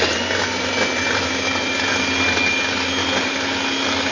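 Electric hand mixer running at a steady speed with a constant motor whine, its beaters whipping chilled cream in a glass bowl.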